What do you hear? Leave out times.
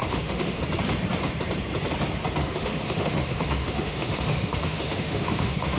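Container freight train hauled by an electric locomotive passing close by, its wagon wheels clattering steadily over the rail joints.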